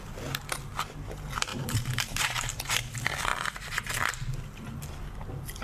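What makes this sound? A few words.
eating ice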